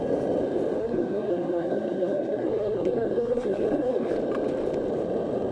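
MSR DragonFly pressurized liquid-fuel camp stove burning under a pot, a steady, even rushing noise.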